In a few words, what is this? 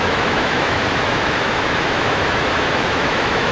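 ambient noise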